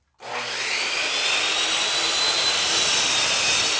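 Skil compound miter saw switching on about half a second in and running with a steady high whine as its blade cuts down through a wooden board at a 45-degree bevel.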